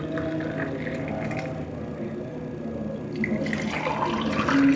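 Blended watermelon juice pouring from a blender jar into glass tumblers: a faint, steady liquid pour and splash, a little louder from about three and a half seconds in, as the stream moves on to the next glass.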